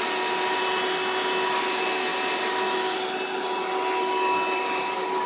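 Kenmore Progressive bagged upright vacuum, a Panasonic-made machine, running steadily: a rush of air under a steady motor whine with a few held tones. Its brush roll is not turning because the drive belt is missing or broken.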